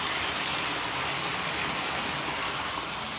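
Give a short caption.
Ives 3243 standard gauge tinplate train running on three-rail track.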